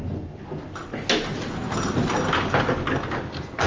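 Schindler elevator's sliding doors closing, the chain-driven door operator running with a rattle of small clicks and ending in a sharp knock near the end.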